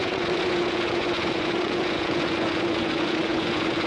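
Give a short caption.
2015 Yamaha R3's 321 cc parallel-twin engine running hard at speed.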